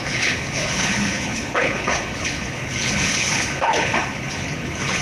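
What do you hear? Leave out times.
Metal pots and basins clinking and knocking as they are handled at an outdoor washing spot: a few scattered sharp clinks.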